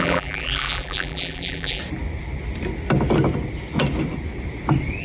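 A steady running noise cuts off abruptly about half a second in. It is followed by a small bird chirping in quick series of short rising notes, early and again near the end, with three soft knocks about a second apart in between.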